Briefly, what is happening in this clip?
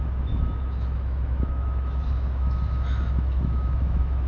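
Steady low rumble of a vehicle on the move, heard from inside it, with a faint high tone coming and going in short dashes.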